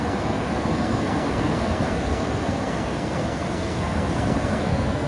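Steady rush of ocean surf washing onto a sandy beach, mixed with wind noise on the microphone.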